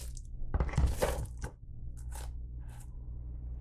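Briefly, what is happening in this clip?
Packaging of a mail-order box being opened and handled.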